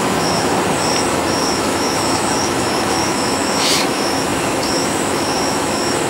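Crickets chirping steadily in short high chirps, about two a second, over a faint hiss. A brief soft rustle comes about four seconds in.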